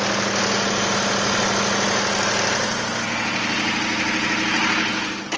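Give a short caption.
FG Wilson XD27 diesel generator set running at a steady speed inside its canopy.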